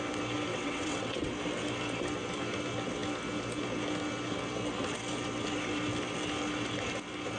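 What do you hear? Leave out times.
KitchenAid stand mixer switching on and running steadily at medium-low speed, its flat beater turning through chunks of banana, butter, sugar and eggs in a stainless steel bowl.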